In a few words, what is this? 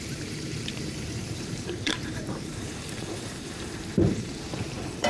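cookware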